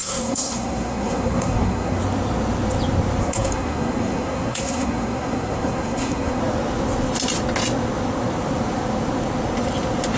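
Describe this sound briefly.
Small rocks knocking against the steel collar of a propane tank as they are handled.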